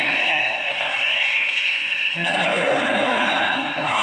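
Many voices echoing in a large indoor hall: group singing trails off around the middle, then talking voices take over.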